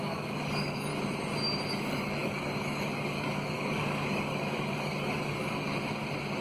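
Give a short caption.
Scania K230UB city bus heard from inside the passenger cabin while under way: its Scania DC9 diesel engine running steadily and the radiator fan howling, with road noise.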